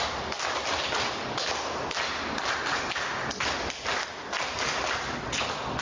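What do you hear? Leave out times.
A class of schoolchildren clapping their hands together, a dense run of sharp claps.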